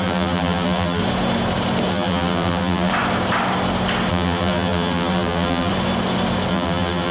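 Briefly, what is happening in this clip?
Stick (shielded metal arc) welding on a large-diameter steel pipe joint: a steady crackle and hiss of the arcs, with the constant drone of engine-driven welding machines underneath.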